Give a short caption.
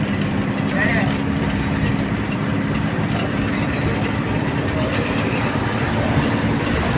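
Steady low engine hum and road noise inside the cabin of a moving bus on the highway.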